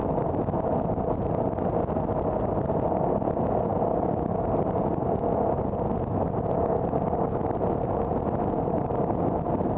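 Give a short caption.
Car driving at a steady pace: constant road and engine noise with a steady hum and no changes.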